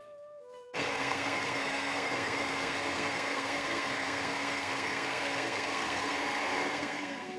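Countertop blender running at a steady speed, blending a thick oat and spinach pancake batter; it starts abruptly about half a second in and winds down near the end.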